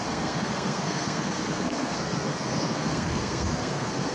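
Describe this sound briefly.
Steady rushing outdoor background noise, with a few faint short high ticks.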